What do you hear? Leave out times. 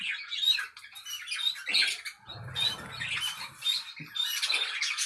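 A budgerigar gripped in a hand, squawking and chattering in rapid harsh calls.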